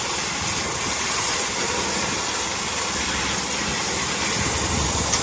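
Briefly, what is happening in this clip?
Sponge-fishing boat's engine running steadily.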